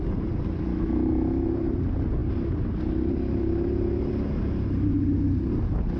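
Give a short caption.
Off-road motorcycle engine running while riding a rough dirt trail, its pitch rising and falling with the throttle.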